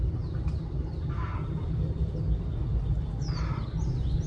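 Several short, high bird chirps, each falling in pitch, bunched in the second half, over a steady low rumble, with two brief rustles about one and a half and three and a half seconds in.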